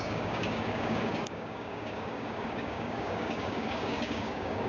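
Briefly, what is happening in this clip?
A diesel-hauled heritage train running, with a steady diesel engine note under the rumble of coaches rolling on the rails.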